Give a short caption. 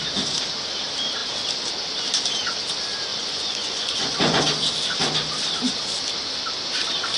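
Dry maize husks rustling and tearing as corn cobs are husked by hand, with scattered short crackles. A steady high-pitched chirping runs behind.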